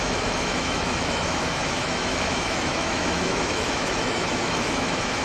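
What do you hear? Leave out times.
Steady, unbroken background noise of a large hall, spread evenly from low rumble to hiss, with no distinct events.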